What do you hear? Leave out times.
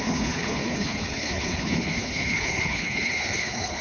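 Regional electric multiple unit running away over the tracks, wheels rumbling on the rails with a faint electric motor whine, fading as it goes.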